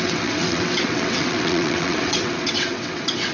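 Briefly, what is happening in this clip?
A spatula scraping and clinking irregularly against a stainless steel wok as fried rice is tossed and stirred, over a steady sizzle and a low steady hum.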